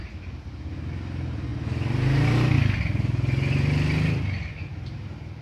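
A motor vehicle's engine passing by: it grows louder, is loudest about two and a half to four and a half seconds in, then fades away.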